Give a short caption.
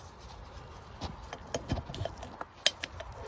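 A series of irregular sharp clicks and light knocks.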